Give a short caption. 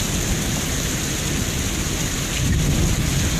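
Heavy rain falling steadily with a hiss, and low rumbles of thunder.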